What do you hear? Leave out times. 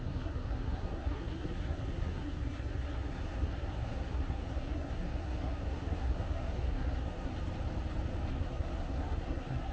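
Diesel railcar heard from inside the passenger cabin: a steady low engine hum with running noise.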